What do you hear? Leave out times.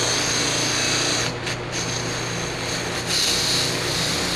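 Electric bench buffer running with a stainless steel trim strip pressed against its buffing wheel: a steady motor hum under a rubbing hiss as the trim is polished.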